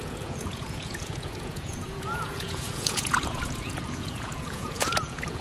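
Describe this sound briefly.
Water splashing and sloshing in a shallow, weed-covered flooded field as a catfish is grabbed and lifted out by hand.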